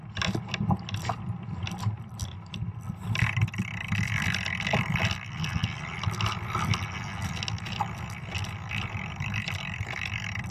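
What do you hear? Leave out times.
Fat bike riding over a snow-covered trail, heard from a camera mounted on the bike. The tyres roll and crunch in the snow under a steady low rumble, and the bike rattles and clicks throughout.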